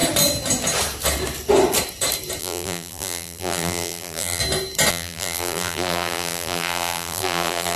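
Skewers of paneer and capsicum tikka tapping and clinking against the wire grate of a small portable grill, with several bursts of hissing and sizzling from the fire flaring under them in the second half.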